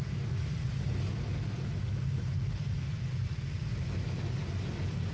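Car driving on a wet, hail-slushed road, heard from inside the cabin: engine and tyre noise as a steady low drone with a hiss of wet road over it.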